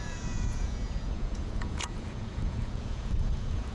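Shimano Metanium DC baitcasting reel whining as the spool spins out on a cast: a thin whine that slides down in pitch and fades after about a second. Wind rumbles on the microphone throughout, with one sharp click about two seconds in.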